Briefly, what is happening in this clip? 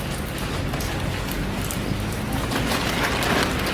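Rainwater dripping onto wet pavement.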